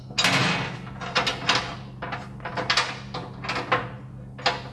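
Irregular series of sharp metal knocks and clanks from hardware being fitted by hand inside a sheet-metal machine stand, some strikes ringing briefly, over a steady low hum.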